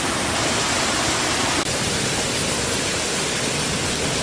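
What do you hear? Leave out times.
Steady rushing of river water.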